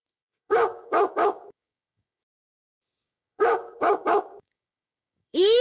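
A dog barking in two bursts of three quick barks, about three seconds apart, with dead silence between them.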